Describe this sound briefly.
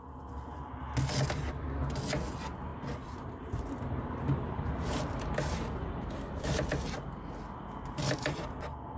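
Kitchen knife cutting vegetables on a plastic chopping board: irregular sharp knocks of the blade against the board, with rubbing and scraping as a red pepper is sliced, an onion peeled and mushrooms cut. A steady low rumble runs underneath.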